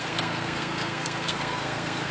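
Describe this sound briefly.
Cast-iron Kohler K341 single-cylinder engine of an Allis Chalmers 416 garden tractor running steadily at speed, driving the composter attachment as leaves are fed in and shredded.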